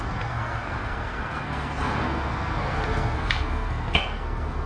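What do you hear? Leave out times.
A steady low machine hum.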